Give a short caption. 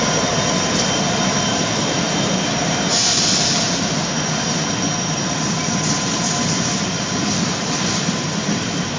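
A freight train passes close by.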